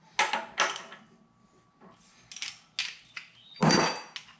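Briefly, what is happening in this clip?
Socket ratchet clicking in short strokes while the crankshaft pulley bolt is tightened.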